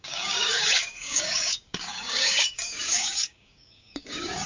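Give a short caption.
A series of short rasping, rubbing and scraping noises, each cut off abruptly with a gap of silence before the next; the first is the loudest.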